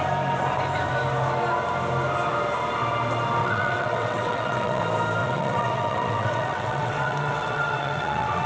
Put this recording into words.
Walk through Halloween amusement park. Sennheiser ambeo headset.